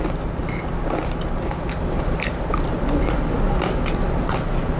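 Close-miked chewing and crunchy biting of raw salad vegetables (lalapan) eaten by hand, with many scattered sharp mouth clicks over a steady low hum.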